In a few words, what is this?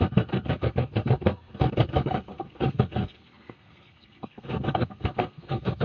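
scraping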